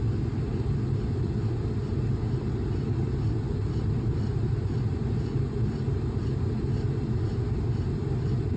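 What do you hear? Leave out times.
Steady low rumble of a car on the move, heard from inside the cabin.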